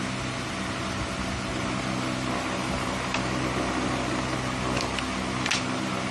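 Steady low machine hum with light clicks of a plastic transparency sheet being pressed and handled, and one sharper click about five and a half seconds in.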